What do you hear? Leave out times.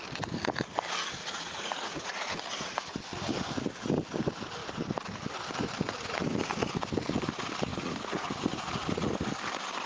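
Ice skate blades scraping and hissing over natural lake ice, stride after stride, from the skater's own skates.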